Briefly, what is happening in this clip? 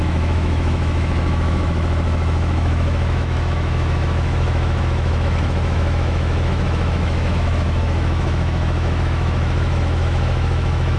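UTB 445 tractor's diesel engine running steadily, heard from inside the cab.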